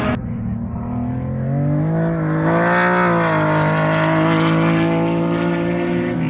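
Ford Capri race car's engine as the car passes close by. The engine note rises and grows louder as it approaches, bends in pitch as the car goes past about three seconds in, then holds steady as it pulls away. The note drops shortly before the end.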